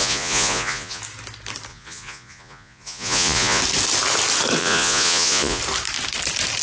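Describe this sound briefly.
Thin clear plastic sleeve crinkling and rustling as a rolled diamond-painting canvas is slid out of it and handled.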